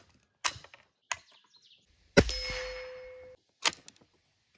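Sharp metallic clicks of a .22 rifle's bolt being worked, then a single shot about halfway through followed by about a second of metallic ringing, and two more clicks of the action near the end.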